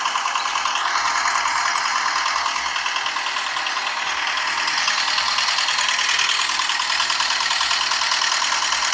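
Miniature model diesel engine running steadily and driving a belt-driven toy water pump, with a fast, even knocking rhythm as the pump pours water into the tank.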